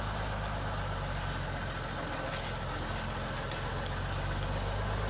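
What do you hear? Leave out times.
Mercedes-Benz Unimog diesel engine running steadily under load.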